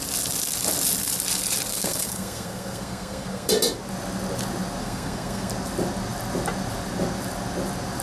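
Egg fried rice sizzling in a wok for about three seconds. Then one loud metal clank and a few lighter knocks of utensils on the pan, over a steady low hum.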